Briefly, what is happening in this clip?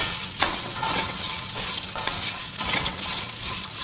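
Bitter gourd slices sizzling in a stainless steel pan on medium heat while a spatula stirs and scrapes them, frequent short scrapes and clicks over a steady sizzle.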